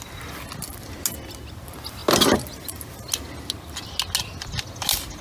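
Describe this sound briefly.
Metallic clicks and clacks of a Star Model BM 9mm pistol being handled as a malfunction is cleared: a string of separate sharp clicks.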